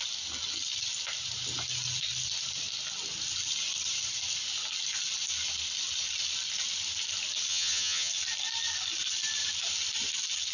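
Chopped onions, curry leaves and mustard seeds frying in hot oil in a nonstick kadai: a steady sizzle with scattered small crackles, while cubed raw bottle gourd is tipped into the pan.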